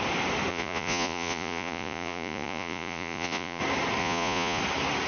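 Steady noise of cars driving slowly through a wet hairpin bend in the rain: engines running and tyres hissing on wet asphalt, mixed with falling rain.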